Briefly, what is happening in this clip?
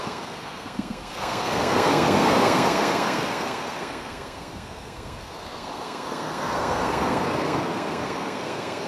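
North Sea surf washing up a sandy beach.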